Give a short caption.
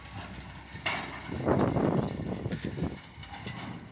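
A hay bale elevator clattering alongside a slowly moving truck, whose engine runs underneath.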